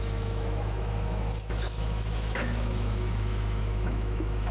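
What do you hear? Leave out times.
Hitachi hydraulic excavator's diesel engine running steadily under load, with scattered knocks and clatter as the bucket digs and scrapes wet mud.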